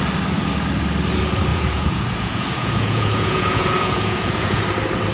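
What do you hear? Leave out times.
Diesel train's engine running in the distance: a steady low drone with a faint higher whine over it.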